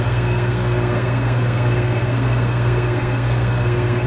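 Steady low electrical hum from running lab equipment: one deep tone that holds constant, with a fainter higher tone that comes and goes.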